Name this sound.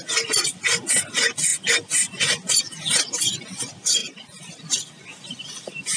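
pipe fitting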